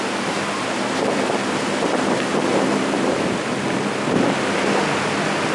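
Small surf breaking and washing up a sandy beach in a steady rush, with a few brief louder moments in the middle and some wind on the microphone.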